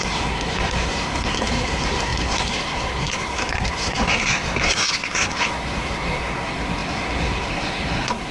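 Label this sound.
handling noise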